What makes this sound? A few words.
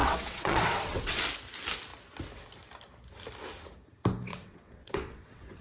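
plastic wrap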